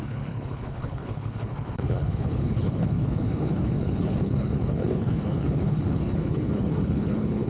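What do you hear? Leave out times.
CFMoto 650NK parallel-twin motorcycle engine running under way.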